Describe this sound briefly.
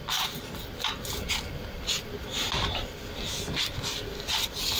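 Kitchen handling noises as flatbread is worked by hand in a pan and on a wooden board: scattered light clicks, taps and rustles.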